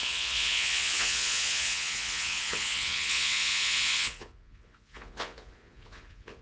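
Compressed-air vacuum brake bleeder hissing steadily as it draws brake fluid and air bubbles from the front brake caliper. The hiss cuts off suddenly about four seconds in, followed by a few light clicks and knocks.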